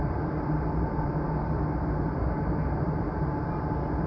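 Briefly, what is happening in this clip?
Vertical wind tunnel running at flying speed: a constant rush of air with a steady fan hum under it, unchanging throughout.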